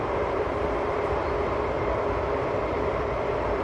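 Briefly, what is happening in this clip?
Running noise inside a carriage of an SMRT C751B metro train travelling at a steady speed: a constant rumble of wheels on rail with a steady hum-like tone from the running gear.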